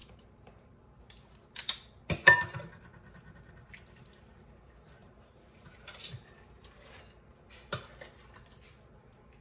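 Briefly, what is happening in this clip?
Kitchen dishes and utensils knocking and clinking: about half a dozen separate sharp knocks spread out.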